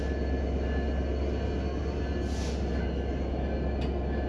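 EMD GT42ACL diesel-electric locomotive's engine running, a loud steady low rumble. Two short hisses come at the start and about two and a half seconds in, and a single click comes near the end.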